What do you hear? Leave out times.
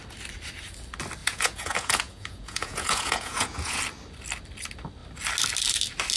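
Small plastic packets of diamond-painting drills crinkling and being torn open in irregular bursts.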